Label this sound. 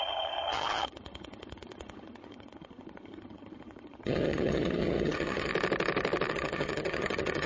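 helicopter cannon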